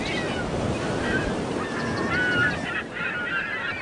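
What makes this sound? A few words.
goose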